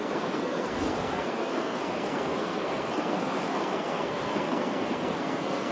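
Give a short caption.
Fast, shallow river water rushing steadily over a rocky bed, in a rapid stretch the angler is wading; a steady, even rush with no let-up.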